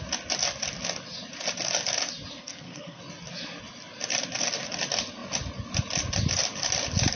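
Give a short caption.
Plastic 3x3 speedcube being turned fast by hand.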